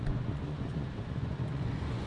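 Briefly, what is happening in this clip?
Motor scooter riding through road traffic: engine and traffic running with a steady low rumble.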